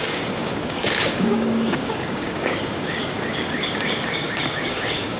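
Brief crackle and rustle of leaves and brush, loudest about a second in, as a camouflaged bicycle is hauled out from its hiding place on the forest floor. Then a bird sings a quick run of repeated short chirps, about four a second, for a couple of seconds.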